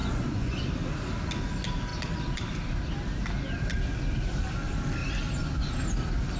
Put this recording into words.
quiet atmosphere inside the Golestan Palace - in contrast to the vibrant surroundings